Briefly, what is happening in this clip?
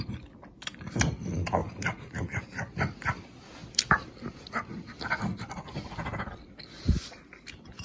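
Close-up chewing of a bread sub sandwich: an irregular run of short, wet mouth clicks and smacks.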